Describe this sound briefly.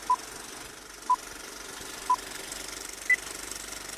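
Film-leader countdown beeps.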